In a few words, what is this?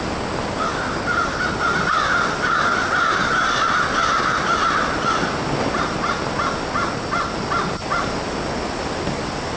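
crow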